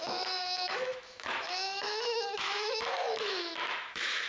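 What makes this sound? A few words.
toddler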